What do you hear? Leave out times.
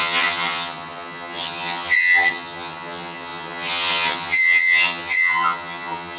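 Many short, high-pitched animal squeaks and chirps, some sliding in pitch, coming irregularly through the whole stretch over a faint steady hum.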